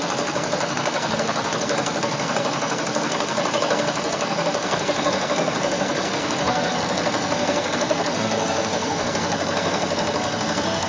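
Vertical milling machine running and cutting into a turbocharger's turbine housing, a steady machining noise with a shop vacuum running at the cut to pick up the chips. The cut is making room on the turbine housing to mount a wastegate.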